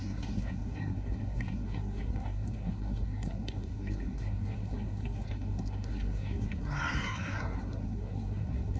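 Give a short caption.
A calico cat lapping water from a ceramic bowl, a quick run of small wet ticks.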